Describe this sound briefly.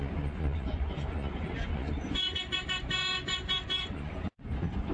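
A coach's horn sounding in about seven bursts of rapid, many-toned beeps, over the steady drone of the diesel engine and road noise heard from inside the cabin.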